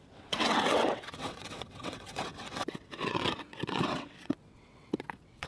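Stones and gravel scraping and crunching in several bursts as rocks are shifted by hand on a stony shore, then a few sharp clicks of stone knocking on stone in the last second and a half.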